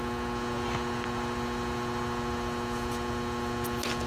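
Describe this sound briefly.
Steady electrical mains hum from the court's floodlights, holding a constant pitch throughout. A few brief sharp sounds cut through it.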